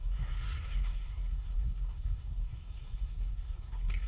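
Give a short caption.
Seawater sloshing and lapping against a boat's hull over a steady low rumble of water moving around the camera.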